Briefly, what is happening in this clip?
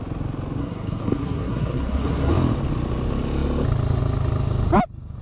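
Dirt bike engine running under way.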